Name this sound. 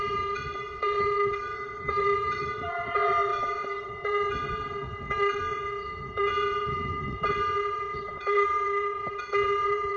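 crossing bell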